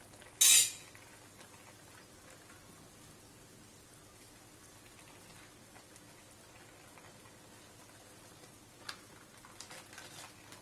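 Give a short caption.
Metal spatula scraping and clanking against an aluminium wok as mantis shrimp in sauce are stirred, many quick strokes over a low sizzle from the simmering pan.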